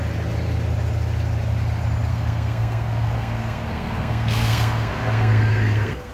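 A steady low mechanical hum, like an engine or motor running, swells about three and a half seconds in. A short burst of hiss comes around five seconds, and the hum cuts off abruptly near the end.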